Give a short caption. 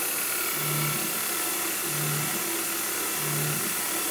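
CNC mill running an end mill into a steel hobbed bolt held in a stepper-motor indexing fixture, with coolant on the cut, cutting the bolt's teeth.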